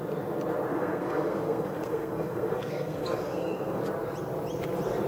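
Steady low background rumble, with a short bird chirp about three seconds in.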